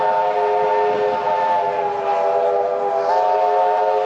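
Steam locomotive's chime whistle sounding one long blast of several notes at once, its pitch stepping slightly higher about two and a half seconds in.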